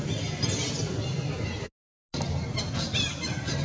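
Baby long-tailed macaque crying in short, high-pitched squeals, a burst near a second in and another cluster about three seconds in. The sound cuts out for a split second about halfway.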